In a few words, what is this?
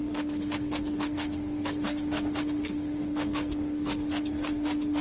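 masking tape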